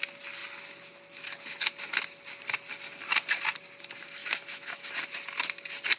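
Scissors cutting along the edge of a padded mailer envelope: a run of crisp, irregular snips and paper crunches, about two or three a second, starting about a second in.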